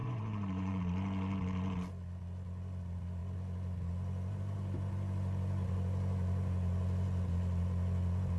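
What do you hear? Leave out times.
Ferrari 458 Spider's 4.5-litre naturally aspirated V8 catching and flaring up on start.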